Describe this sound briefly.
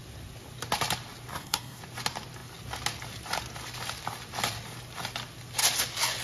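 Pepper grinder twisted over a frying pan.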